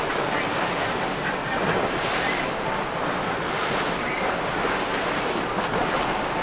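Wind buffeting the microphone over the steady rush of surf and churning water.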